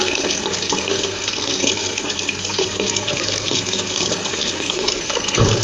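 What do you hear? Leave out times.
Steady splashing of water pouring from a PVC pipe into a small garden fish pond.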